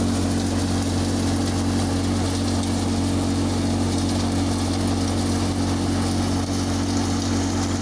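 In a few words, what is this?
thresher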